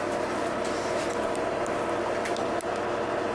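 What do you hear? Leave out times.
A camcorder being picked up and moved, with scattered light clicks and knocks of handling over a steady background hum.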